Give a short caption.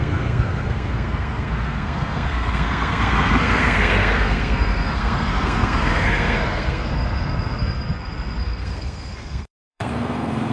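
Road traffic.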